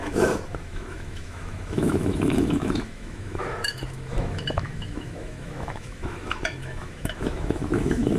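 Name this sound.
slurping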